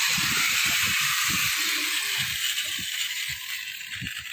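An electric power tool on the steel deck job whirs steadily and then fades away over the last couple of seconds, with irregular low knocks underneath.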